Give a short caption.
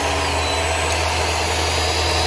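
Steady engine idling from radio-controlled construction models: a low, even hum.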